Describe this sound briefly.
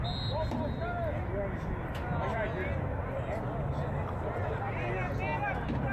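Overlapping shouts and calls from players and spectators, over a low rumble.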